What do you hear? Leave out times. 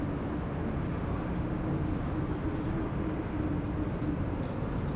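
Steady outdoor city ambience.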